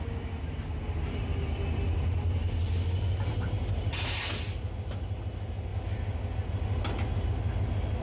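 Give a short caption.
HGMU-30R diesel-electric locomotive idling close by with a steady low drone and slowly wavering tones.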